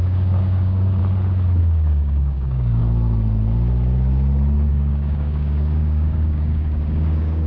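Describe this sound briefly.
Off-road 4x4's engine running steadily under load.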